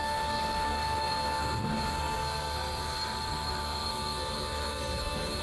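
Electric motor of a John Deere Gator's power bed-lift linear actuator running as it retracts its rod: a steady whining hum that cuts off suddenly near the end, when the rod is fully drawn in.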